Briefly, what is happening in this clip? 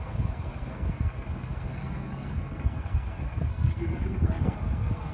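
Off-road 4x4's engine running at low speed as it crawls over a rocky riverbed track.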